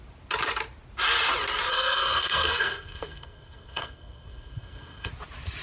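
Polaroid Spectra instant camera taking a picture: a brief shutter click, then its motor runs for about two seconds to drive the print out through the rollers, with a sharp click near the end of the run. A couple of light taps follow.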